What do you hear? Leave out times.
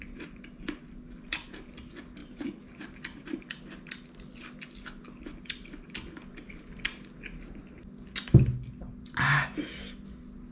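Close-up chewing of spicy chicken feet: many sharp, wet clicks and smacks of lips, teeth and gristle.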